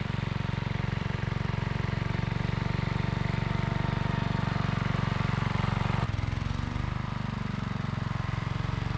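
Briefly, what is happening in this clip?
Simplicity 2010 garden tractor's engine running steadily while it pulls a cultivator through dry soil.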